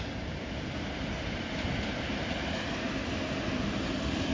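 PKP class EP07 electric locomotive and its Intercity passenger coaches rolling past on the rails, a steady rumble that grows gradually louder as the train nears, with a few light wheel clicks at the start.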